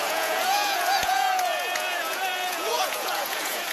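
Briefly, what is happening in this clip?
Football stadium crowd cheering and chanting in celebration of a home goal, many voices together close around the microphone.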